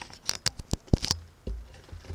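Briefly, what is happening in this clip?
Handling noise on the camera as it is moved.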